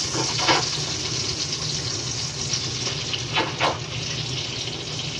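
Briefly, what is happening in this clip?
Hot fat and juices sizzling in a metal roasting pan around a freshly roasted bird, the hiss fading gradually as the pan cools.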